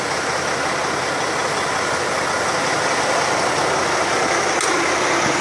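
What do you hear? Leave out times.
Loaded log truck's diesel engine running steadily at low revs while the truck turns slowly.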